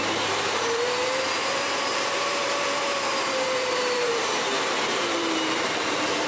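Miele S7 upright vacuum cleaner switched on: the motor spins up with a rising whine over an even rush of air, then settles to a lower steady pitch about five seconds in. Its exhaust air passes through a newly fitted aftermarket HEPA post-motor filter, which quietens the machine a bit.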